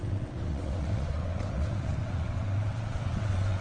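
Diesel engine of heavy construction equipment running steadily, a low even hum.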